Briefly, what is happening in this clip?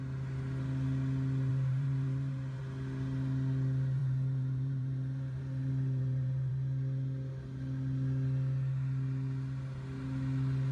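Twin Pratt & Whitney PT6A turboprops of a Beechcraft King Air 200, heard inside the cabin next to the propeller, running at takeoff and climb power.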